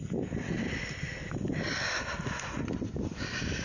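Wind buffeting the camera's microphone: a loud, irregular low rumble with a brief rise in hiss about two seconds in.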